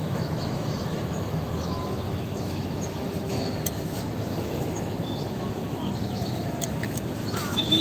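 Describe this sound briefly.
Outdoor ambience.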